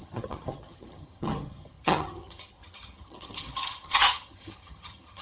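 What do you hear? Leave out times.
Irregular knocks, thumps and handling noises in a small wooden room.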